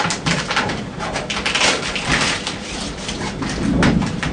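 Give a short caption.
Clear plastic transfer tape being handled and pressed onto a corrugated steel garage door: irregular rustling and crackling with small taps and scrapes.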